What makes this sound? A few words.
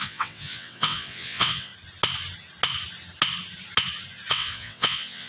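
hammer on anvil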